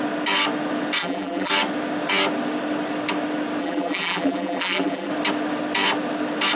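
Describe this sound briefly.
5.25-inch drive of an Epson SD-800 floppy unit running a random verify.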